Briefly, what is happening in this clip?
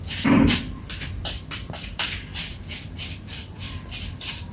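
A wooden spoon rubbing sugar through a plastic mesh sieve.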